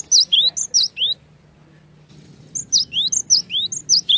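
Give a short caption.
Cinereous tit (gelatik batu) singing three phrases of rapidly repeated high notes, each note sliding down in pitch.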